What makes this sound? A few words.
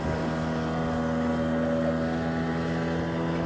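boat motor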